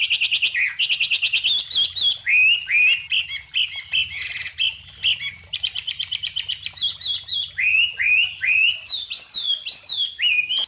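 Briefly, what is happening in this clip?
Songbirds singing together: white-rumped shama (murai batu), wambi and yellow-vented bulbul (trucuk) in a dense stream of fast trills, rising and falling whistled notes and chattering phrases.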